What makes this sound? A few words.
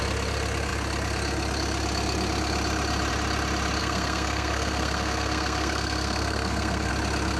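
diesel engine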